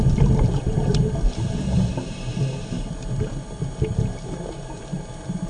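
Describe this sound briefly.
Scuba regulator breathing underwater: a soft hiss on each inhale.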